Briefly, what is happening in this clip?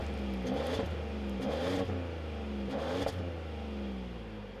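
Pickup truck engines heard from the exhaust at ground level, one truck after the other. The first is blipped in a run of quick revs.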